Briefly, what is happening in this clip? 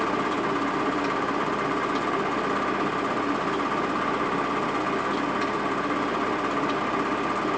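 Film projector running: a steady mechanical whirr with a constant high-pitched tone, unchanged through the whole stretch, the noise of a silent film being played back during transfer.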